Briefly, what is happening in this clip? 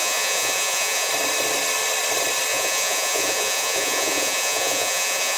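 Steady fan and ventilation noise inside a spacecraft cabin: an even hiss with several steady high whining tones.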